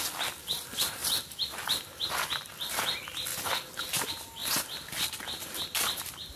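Footsteps on a dirt forest trail, a few steps a second, with faint high chirps repeating in the background.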